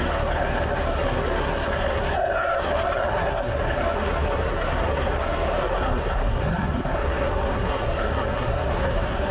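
An engine idling steadily, an even drone with no change in speed.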